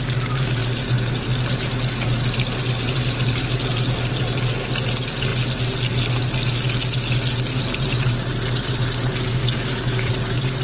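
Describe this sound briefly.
Squid rings sizzling steadily as they deep-fry in hot oil in a wok, a continuous crackling hiss, with a steady low hum underneath.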